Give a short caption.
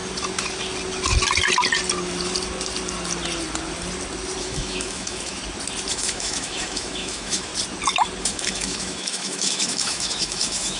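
Wet mud being pressed and smoothed onto a wall by hand, with soft squelches and a few sharper wet slaps.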